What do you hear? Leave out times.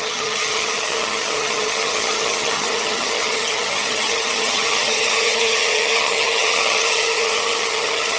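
Diesel-electric locomotive pulling a passenger train past.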